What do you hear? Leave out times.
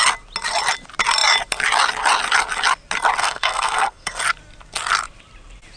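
Birds calling with short whistled chirps and a brief fast trill.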